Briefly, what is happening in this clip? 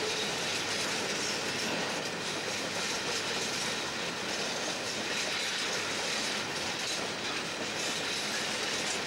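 Empty coal hopper wagons rolling past on a curve: steady wheel-on-rail rumble with repeated clicking as the wheels cross the rail joints, and a faint high wheel squeal.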